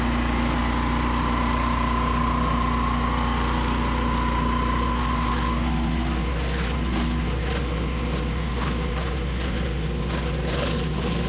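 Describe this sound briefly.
Pressure washer engine running steadily under load, with the spray hiss of a rotary surface cleaner being pushed over wet paving.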